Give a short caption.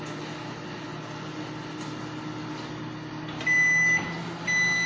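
Microwave oven running with a steady hum, four beeps.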